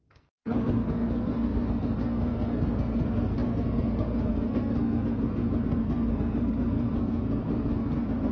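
Polaris Pro RMK snowmobile's two-stroke twin engine idling steadily, running evenly now that a loose connector to the engine computer under the airbox has been plugged back in.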